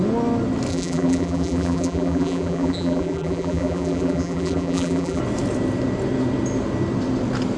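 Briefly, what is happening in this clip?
Steady low hum and rumble of a convenience store's open refrigerated display cases and ventilation running, with a faint high steady tone and a few light clicks.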